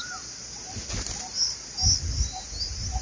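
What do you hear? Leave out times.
Red-vented bulbul's wings flapping as it flies off and back to its nest, heard as several low thumps.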